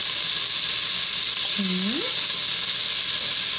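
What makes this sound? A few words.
sautéing vegetables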